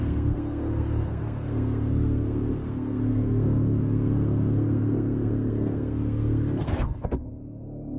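Small four-stroke outboard motor (a 5 hp Tohatsu) pushing a sailboat at cruising speed, a steady hum with a rushing hiss of water along the hull. About six and a half seconds in there is a brief knock, and the hiss drops away while the engine keeps running.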